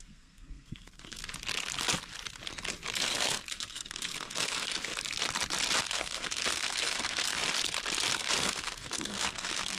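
Dense crinkling and crunching starts about half a second in and goes on busily, made up of many small crackles.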